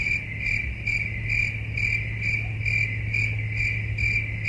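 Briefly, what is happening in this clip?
A cricket chirping at night.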